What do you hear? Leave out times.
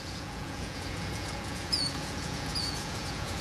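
Lash-up of BNSF GE Evolution-series (GEVO) diesel locomotives with V12 four-stroke engines, rumbling steadily and growing gradually louder as the train approaches.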